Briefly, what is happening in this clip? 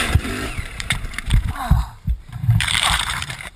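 Dirt bike engine revving hard in bursts, its pitch rising and falling under heavy throttle, as it claws up a steep, loose trail.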